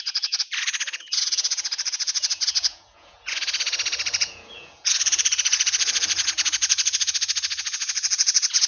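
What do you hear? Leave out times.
Fledgling songbirds begging for food.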